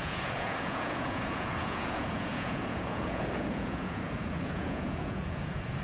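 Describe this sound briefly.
Airbus A330 jetliner's engines at takeoff thrust as it lifts off the runway: a loud, steady jet noise.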